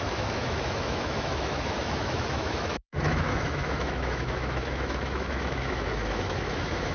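Steady noise of heavy rain and flowing floodwater, recorded on a phone. It cuts out for a moment just under three seconds in and resumes with a low rumble underneath.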